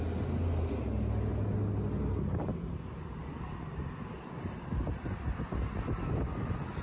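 A fire engine's diesel engine running as it drives up the street and passes close by among road traffic, louder near the end as it goes past. Wind buffets the microphone.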